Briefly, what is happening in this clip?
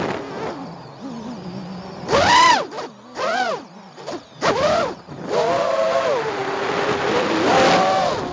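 FPV quadcopter's motors and propellers whining, the pitch sweeping up and down with every throttle change, with several sudden loud throttle surges.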